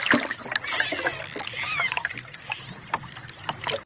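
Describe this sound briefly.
Dolphins whistling and clicking.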